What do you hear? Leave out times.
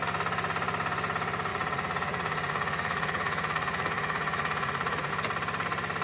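Riding rice transplanter's engine running steadily.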